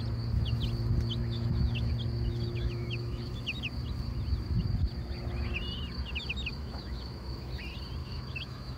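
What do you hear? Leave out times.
Young poultry peeping: many short, high peeps in quick runs, over a steady high-pitched whine and low rustling.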